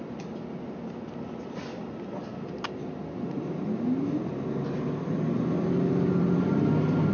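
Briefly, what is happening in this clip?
Cabin sound of a Nova Bus LFS diesel transit bus with a Cummins L9 engine and Allison six-speed automatic.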